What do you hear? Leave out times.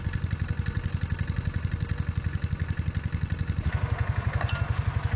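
A small engine running steadily with a fast, even chugging beat.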